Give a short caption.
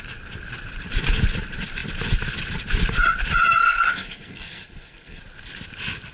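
Mountain bike riding fast down a rough dirt trail: tyres rumbling and the bike knocking over bumps, under a steady high whine.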